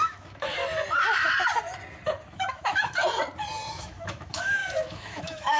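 Young girls laughing and squealing, with a harsh, breathy outburst about half a second in, as they react to a mouthful of ground cinnamon in the cinnamon challenge.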